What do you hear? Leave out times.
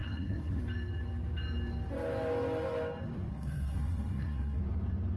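BNSF diesel freight locomotives passing close by with a heavy engine rumble.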